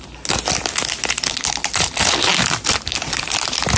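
Foil wrapper of a Topps Chrome trading card pack crinkling as it is torn open by hand. The dense crackling starts about half a second in and stops just before the end.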